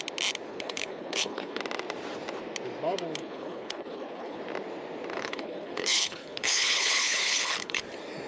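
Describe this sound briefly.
A heavy conventional fishing reel being cranked while fighting a big white sturgeon, its gears and ratchet giving runs of sharp clicks.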